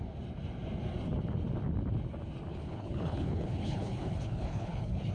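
Jet engine noise from a Boeing 737-700 on final approach, a steady low rushing sound as it passes close by, mixed with wind buffeting the microphone.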